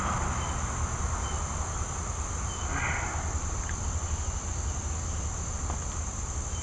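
A chorus of insects droning steadily at a high pitch, with a few faint short chirps over it.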